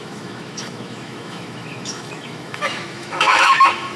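Flamingos calling with goose-like honks: a few faint calls, then a louder cluster of honks near the end.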